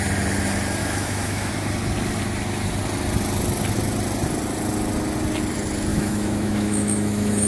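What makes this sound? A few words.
engine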